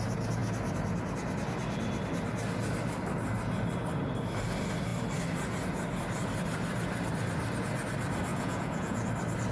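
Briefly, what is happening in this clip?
Oil pastel scratching across paper in quick, repeated back-and-forth shading strokes.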